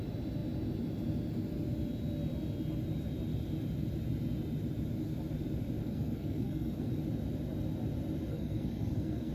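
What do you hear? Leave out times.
Steady jet airliner cabin noise: an even drone of the engines and the air rushing past the fuselage, with a faint steady hum above it.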